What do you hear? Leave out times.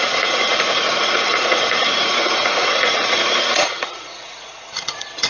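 Electric stand mixer with a wire whisk beating thick chocolate batter in a bowl.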